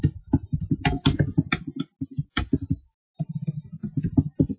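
Computer keyboard typing: a quick run of keystrokes, broken by a short pause about three seconds in.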